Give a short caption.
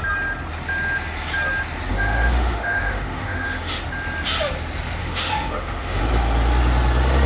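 Side-loading garbage truck.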